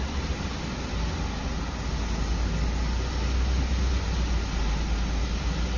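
Steady low rumble under an even hiss: ambient vehicle and engine noise outdoors, with no single event standing out.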